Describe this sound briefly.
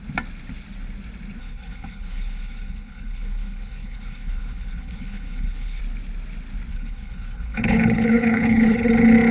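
Wind and water rushing past a sailboat's hull under sail.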